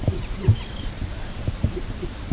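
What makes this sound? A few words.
thumps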